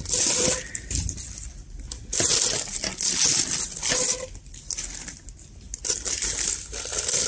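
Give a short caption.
Clear plastic bags crinkling and tearing in repeated bursts as vacuum-cleaner extension rods are pulled out of their wrapping.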